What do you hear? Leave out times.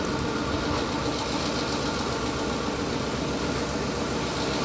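Diesel engine of an EMD GP10 road-switcher locomotive, a 16-cylinder two-stroke EMD 567, running steadily and growing slowly louder.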